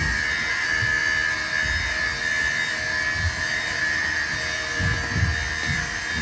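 A steady hum with a high whine, and a few soft low thuds, the loudest near the end.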